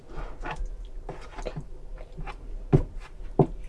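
A metal spoon tapping and scraping against a bowl during a meal of soured milk, with eating sounds: about ten irregular small clicks and knocks, the loudest near the end.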